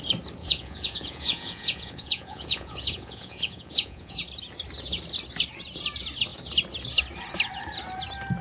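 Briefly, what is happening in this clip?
A basketful of newly hatched upgraded native chicken chicks peeping nonstop.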